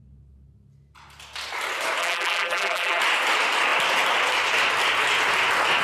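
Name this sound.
audience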